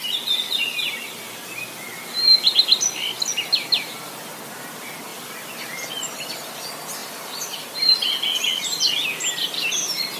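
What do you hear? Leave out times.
Outdoor ambience with a steady background hiss and birds chirping in short, scattered bursts.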